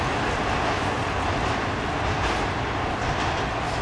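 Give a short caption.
Siemens SD-160 light rail train pulling out of an underground station, its running rumble slowly fading as it moves off down the tunnel.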